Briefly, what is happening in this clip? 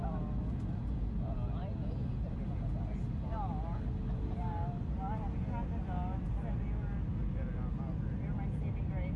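Steady, loud cabin noise inside an Airbus A319 airliner on approach: a constant low engine and airflow rumble. Indistinct voices of people talking sound faintly over it now and then.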